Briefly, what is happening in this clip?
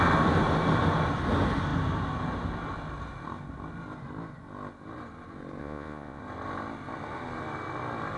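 Sport motorcycle running at road speed, heard from the bike's onboard camera with wind rushing over the microphone.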